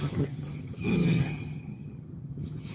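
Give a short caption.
Light rustling and clicking from handling a leather sling bag and its strap.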